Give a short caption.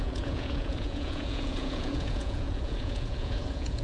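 Steady wind rumble on the microphone of a camera riding along on a moving bicycle, with road noise underneath.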